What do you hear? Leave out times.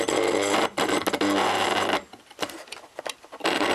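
Opened-up Commodore electric fuel pump motor buzzing and rattling in three bursts as power is applied to it, with a steady hum under each burst. It turns only a little: with no bearing fitted, the armature sticks to the magnets.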